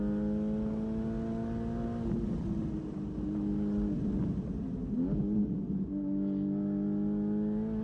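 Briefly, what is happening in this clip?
Porsche Cayman GT4's 3.8-litre flat-six with open exhaust, driven hard on track and heard from inside the car. Its note climbs steadily under acceleration and drops sharply at each gear change, several times. On downshifts into corners it gives quick blips.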